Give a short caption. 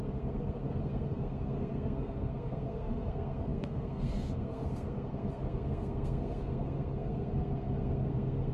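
Blower door fan running steadily while it depressurizes the house for an airtightness test: a continuous low hum with a few steady tones.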